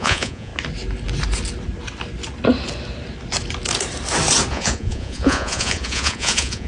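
Tape being peeled off a painting: a few short ripping sounds, the loudest about four and a half seconds in, with faint crinkling between.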